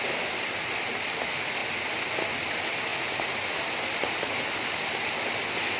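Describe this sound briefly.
Steady rain falling, a soft, even hiss.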